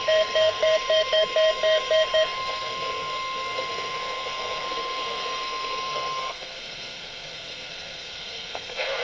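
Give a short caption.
NOAA weather alert radio going off for the Required Weekly Test.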